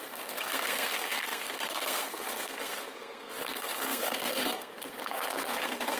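The wrapping around a brick of firecracker packs crinkling and crumpling as it is handled and pulled open by hand, in several irregular bursts.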